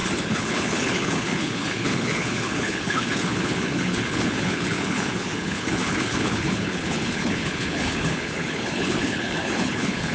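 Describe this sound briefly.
Container flatcars of a freight train rolling past, the wheels clattering over rail joints in a steady, continuous rumble.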